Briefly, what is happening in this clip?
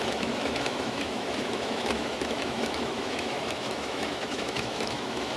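Model railway train running on the track: wheels rattling and clicking over the rail joints, growing louder as a rake of coaches passes close.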